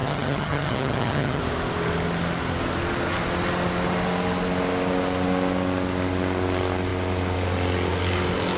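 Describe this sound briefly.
Pitts aerobatic biplane's piston engine and propeller droning during aerobatic manoeuvres.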